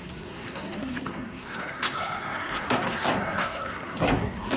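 Rooster crowing, one drawn-out call about two seconds in, with chickens in the background. A few sharp knocks come in the second half.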